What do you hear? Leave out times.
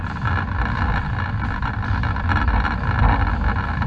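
Indoor volleyball game sound in a sports hall: a steady rumbling background noise.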